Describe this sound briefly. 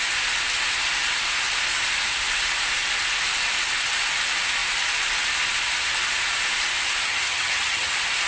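Diced chicken breast and potato cubes sizzling steadily in oil in a frying pan.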